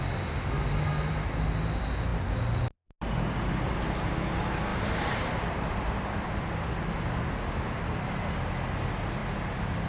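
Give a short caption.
Road traffic.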